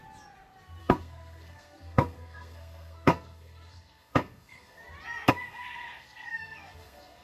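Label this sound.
pipe pounding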